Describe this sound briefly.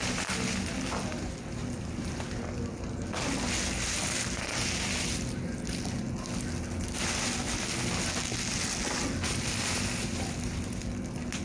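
Bubble wrap crinkling and crackling as it is handled around a box, with scattered sharp clicks throughout and a few louder ones.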